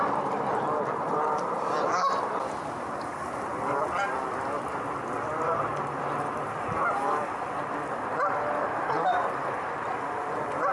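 Waterfowl calling: short calls at irregular intervals, the loudest nearly two and a half seconds in, over a steady background hiss.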